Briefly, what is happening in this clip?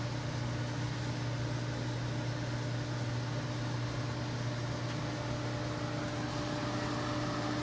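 Lincoln 1132 conveyor pizza oven running.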